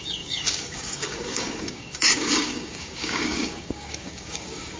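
Milk squirting from a cow's teats into a steel bucket during hand milking: a run of short swishing spurts, with one sharp knock about two seconds in.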